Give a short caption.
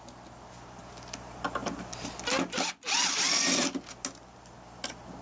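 A cordless drill/driver runs in three short bursts, each spinning up, as it backs out tight screws. After the bursts come scattered small clicks and knocks of the loosened screws and panel being handled.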